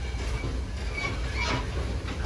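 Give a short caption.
Passenger coach rolling along the track behind a steam locomotive: a steady low rumble of wheels on rail, heard through an open window, with irregular clicks and knocks from the track and brief wheel squeals.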